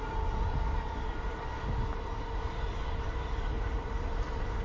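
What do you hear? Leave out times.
A vehicle on the move.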